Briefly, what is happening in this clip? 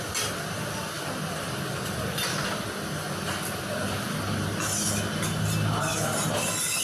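A few light clinks of kitchen utensils.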